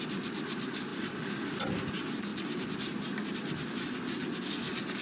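Brown wax crayon rubbing back and forth on paper as a tree trunk is colored in, a steady faint scratching. A single short knock about one and a half seconds in.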